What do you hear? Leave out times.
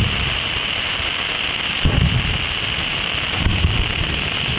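Aerial firework shells bursting overhead: deep booms.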